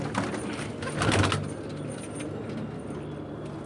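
Domestic pigeons cooing low in a loft, with a short clattering rattle about a second in.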